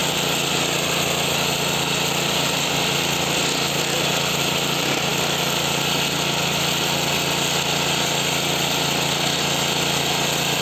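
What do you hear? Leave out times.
Ruris 7800 walk-behind tractor engine running steadily under load, driving its front mowing attachment through tall grass; it runs well after some adjustments.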